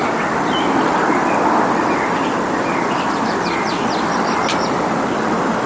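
Steady rushing outdoor noise with short high bird calls scattered through it, busiest about three and a half to four and a half seconds in.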